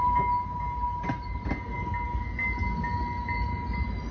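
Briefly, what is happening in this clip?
Trinity Railway Express diesel locomotive and bilevel commuter cars rolling slowly into the station.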